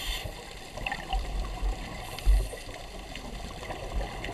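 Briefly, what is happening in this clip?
Scuba regulator breathing heard underwater.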